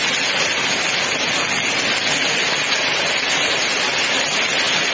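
Heavy hail and rain pelting a paved street, a loud, dense, steady noise with no letup.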